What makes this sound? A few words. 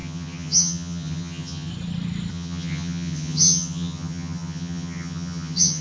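bird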